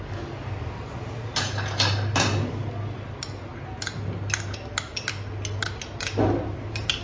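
A metal spoon scraping and clinking against a small glass bowl as it is emptied over a pan of simmering milk, in irregular clicks and scrapes that start about one and a half seconds in. A low steady hum runs underneath.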